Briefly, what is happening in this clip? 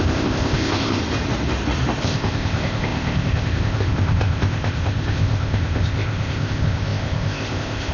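Double-stack intermodal well cars rolling past: a steady, heavy rumble of steel wheels on rail, with a few sharp clicks from wheels passing over the rail.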